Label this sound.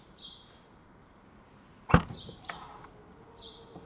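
car liftgate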